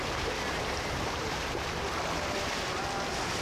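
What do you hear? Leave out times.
Power catamaran motor yacht passing at low speed, its engines a steady low drone under the wash of its wake and the inlet water. Wind buffets the microphone.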